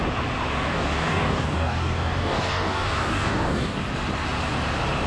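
Motorcycle riding along a road at a steady pace: a continuous low engine hum with road and wind noise.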